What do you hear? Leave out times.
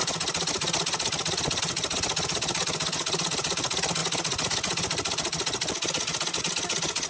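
Antique treadle sewing machine stitching continuously at a fast, even pace, its needle mechanism clicking rapidly as it does free-motion embroidery in a hoop.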